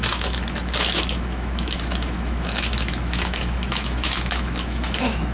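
Shiny pink plastic blind bag crinkling and crackling in irregular bunches as it is torn open by hand.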